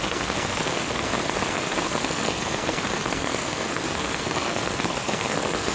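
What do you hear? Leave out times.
Heavy rain pouring onto a wet road and roofs, a steady dense hiss.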